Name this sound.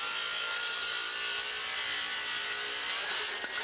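circular saw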